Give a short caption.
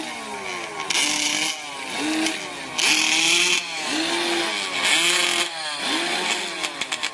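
A high-revving sand drag racing engine blipped over and over.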